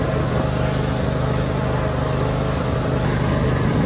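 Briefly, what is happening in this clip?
Riding lawn mower engine running steadily while it tows a chain-link fence drag over loose dirt.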